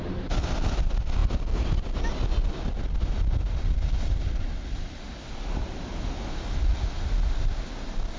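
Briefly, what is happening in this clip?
Sea waves breaking and washing onto the beach.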